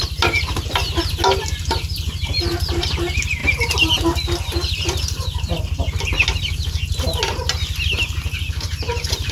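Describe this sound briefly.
Ducklings peeping while they feed from a metal pan, with the sharp ticks and knocks of their bills pecking against the pan. A few lower calls sound now and then.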